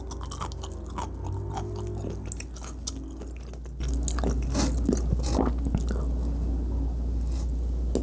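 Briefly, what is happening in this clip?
Close-miked chewing and biting of cheesy pizza: wet mouth sounds with many sharp clicks.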